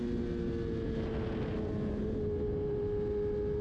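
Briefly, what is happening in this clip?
Kawasaki Ninja ZX-10R's inline-four engine running at a steady cruise, its pitch shifting in small steps several times, with wind noise.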